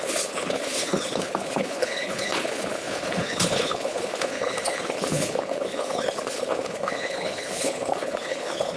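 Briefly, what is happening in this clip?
Dal and drumstick-leaf sambar boiling in a clay pot over a wood fire: a quiet, steady bubbling with scattered small pops and crackles.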